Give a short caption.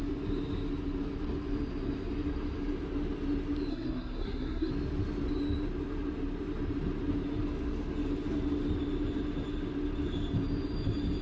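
Inside a moving passenger train: a steady low rumble of the wheels and running gear under a constant hum.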